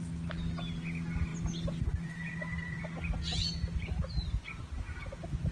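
Chickens clucking here and there, with small birds chirping, over a steady low hum.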